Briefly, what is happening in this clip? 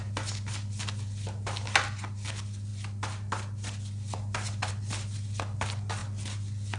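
A deck of tarot cards being shuffled by hand.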